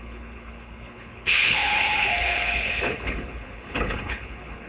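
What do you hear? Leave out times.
Tobu 8000 series train's pneumatic sliding doors opening.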